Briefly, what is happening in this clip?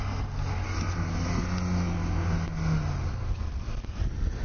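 Lada Niva 4x4 engine pulling hard through deep snow.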